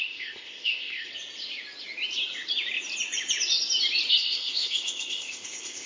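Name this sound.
bird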